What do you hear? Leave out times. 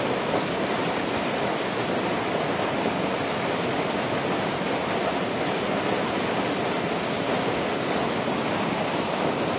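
A waterfall rushing steadily: an even, unbroken hiss of falling water.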